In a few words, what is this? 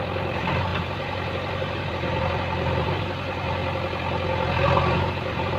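backhoe loader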